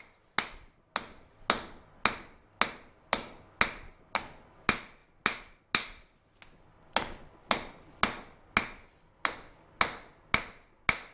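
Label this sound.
hammer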